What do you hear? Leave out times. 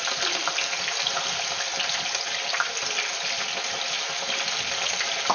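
Soya chunks deep-frying in hot oil in a kadai: a steady sizzle and bubbling with small crackles throughout.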